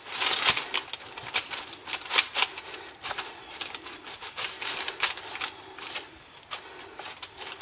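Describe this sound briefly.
Hands squeezing and kneading a sticky date and oat mixture in a glass bowl: irregular wet, sticky clicking and squelching.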